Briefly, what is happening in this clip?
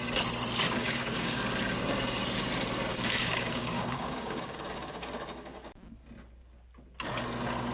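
Drill press motor running with its bit cutting into square metal tubing, with grinding and several sharp squeals.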